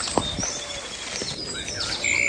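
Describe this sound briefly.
Small birds chirping and twittering over steady outdoor background noise.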